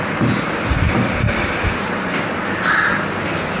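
Hands working flour, butter and egg together in a ceramic bowl, with a few faint soft knocks against the bowl. A short bird call about three seconds in.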